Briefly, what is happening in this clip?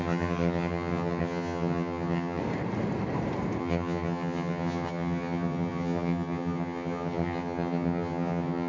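An Airbus A330-243's Rolls-Royce Trent 700 turbofan engines heard from inside the cabin behind the wing.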